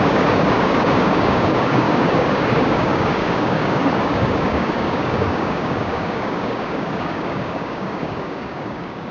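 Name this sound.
stream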